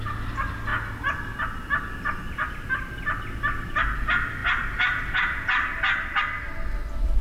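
Turkey calling: a run of short repeated notes, about three or four a second, growing louder over the last few seconds and stopping about six seconds in.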